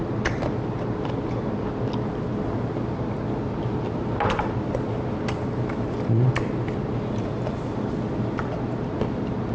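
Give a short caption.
Chewing of raw gizzard shad sashimi.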